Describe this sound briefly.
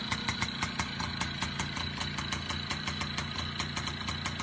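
1957 Tohatsu 98cc motorcycle's two-stroke engine running with a steady, fast pulse.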